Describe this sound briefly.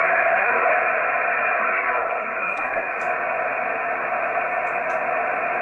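Hiss from an Icom IC-910 transceiver's receiver in upper-sideband mode on the 23 cm band, an empty channel with no voice heard.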